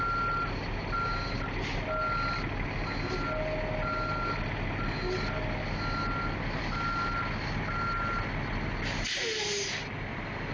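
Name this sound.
backup alarm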